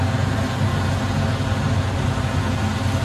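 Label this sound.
excavator engine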